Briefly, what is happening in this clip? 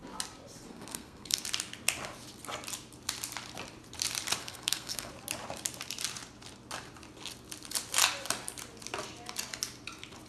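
Foil wrapper of a Pokémon trading card booster pack crinkling and crackling as it is handled and torn open.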